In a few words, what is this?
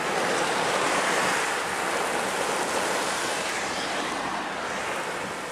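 rain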